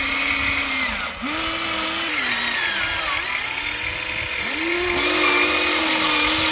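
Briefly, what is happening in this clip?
Small electric motors and gearboxes of a Huina radio-controlled model excavator whining as the boom and bucket move, the pitch dipping and rising with each movement.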